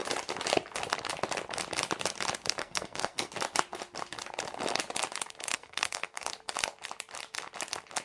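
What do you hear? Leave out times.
A glossy plastic biscuit packet being crinkled and squeezed close to the microphone.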